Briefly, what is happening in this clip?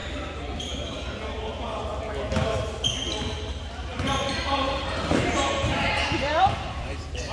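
Basketball game in a gym: the ball bouncing on the hardwood court amid players' and spectators' voices in the echoing hall.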